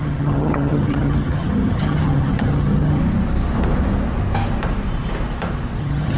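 Stylus pen tapping and sliding on the glass of an interactive touchscreen board while writing, as a few faint, irregular clicks.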